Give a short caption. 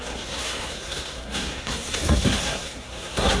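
Plastic wrapping rustling and a cardboard shipping box being handled as a plastic-wrapped part is lifted out of it.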